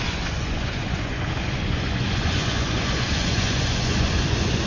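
Fish frying in a pan of hot oil over a gas burner turned up high: a steady sizzle and rushing burner noise.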